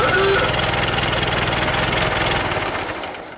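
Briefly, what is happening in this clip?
An engine starting.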